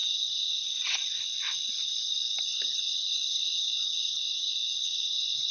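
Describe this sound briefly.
Night insect chorus: a steady, high-pitched trilling of crickets.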